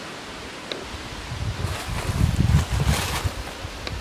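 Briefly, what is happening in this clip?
Steady outdoor background hiss.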